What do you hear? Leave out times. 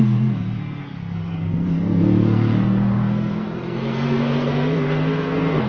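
Mercedes-AMG GT3 Evo race car's naturally aspirated V8 passing close, its note falling in pitch as it goes by.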